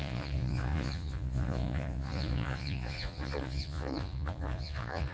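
Birds calling, many short overlapping calls over a steady low rumble.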